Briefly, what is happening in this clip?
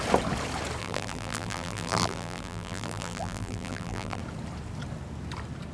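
Shallow seawater lapping and splashing around feeding stingrays.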